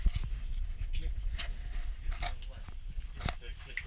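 Low rumble and scattered knocks and rustles of a handheld action camera inside a ski gondola cabin, with faint muffled voices.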